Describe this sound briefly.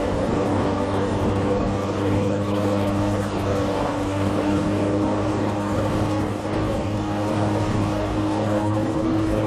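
Jet ski engine running steadily at towing speed, its even drone mixed with the rush of the wake spray.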